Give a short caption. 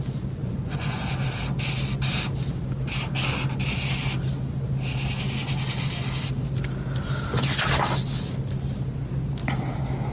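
Black permanent marker (Sharpie) tip rubbing across paper in short strokes with brief pauses between, tracing outlines.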